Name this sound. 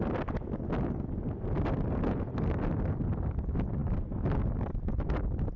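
wind noise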